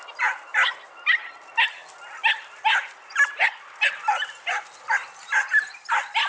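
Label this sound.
dog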